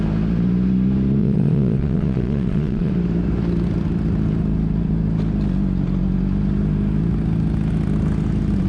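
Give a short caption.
Motorcycle engine running while riding.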